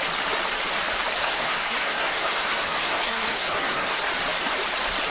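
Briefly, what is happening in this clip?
Small waterfall cascading over rock ledges into a pool.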